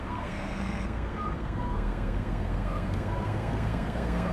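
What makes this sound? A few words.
phone alert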